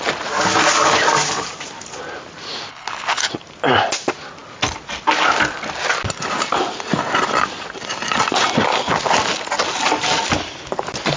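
Loose sandy soil being scraped and pushed back into a hole around a wooden post, with scattered knocks and crunches as it is packed down by hand and tool.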